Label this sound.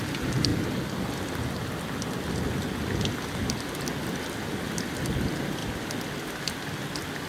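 thunderstorm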